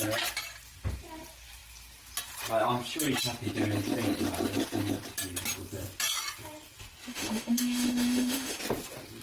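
Pork tsukune meatballs sizzling in their glaze in a stainless steel sauté pan. A slotted metal spatula turns them and scrapes and clicks against the pan a few times.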